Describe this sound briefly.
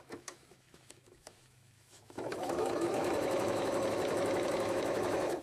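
Electric sewing machine stitching PUL fabric along a zipper in three steady runs.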